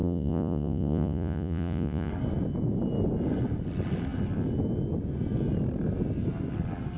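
A 500-size electric RC helicopter flying overhead: a steady whirr of its rotors with a faint high whine from its brushless motor.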